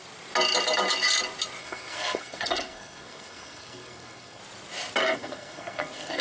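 Metal clinking and scraping as an Eaton Fuller Solo clutch's two discs and intermediate plate, slid on a spline shaft, are worked against the flywheel and onto alignment studs. A quick cluster of ringing clinks comes about half a second in, softer knocks follow, and two sharp clinks come near the end.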